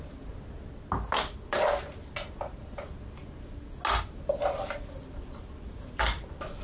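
A spoon scooping soft cooked dog food out of a metal pot into plastic dog bowls: soft scraping, with sharp knocks of the spoon against the pot or bowl every two seconds or so.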